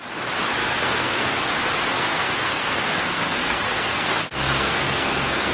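Loud steady hiss of white-noise static that starts and stops abruptly, with a short break about four seconds in.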